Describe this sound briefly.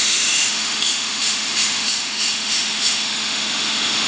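A loud rasping, hissing noise.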